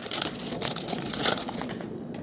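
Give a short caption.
A foil trading-card pack being torn open and crinkled.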